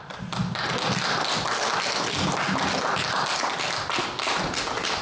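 An audience clapping: many hands in a dense, uneven stream of claps.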